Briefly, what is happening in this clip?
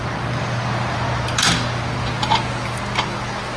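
Hand tools and metal parts being worked.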